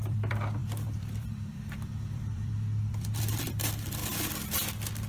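Brown packing paper crinkling and rustling as it is handled inside a wooden crate, starting about two and a half seconds in, after a few light wooden knocks. A steady low hum runs underneath.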